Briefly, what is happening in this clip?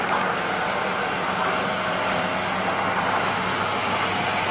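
Vacuum cleaner running steadily on a rug: a constant rushing of air with a thin, steady high whine from the motor.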